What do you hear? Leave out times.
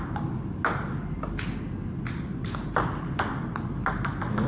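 Table tennis ball striking paddles and bouncing on the table during a practice rally.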